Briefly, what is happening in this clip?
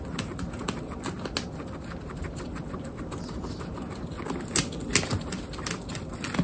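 Guinea pigs chewing and tearing fresh leaves: faint, irregular crisp crunches and leaf rustles.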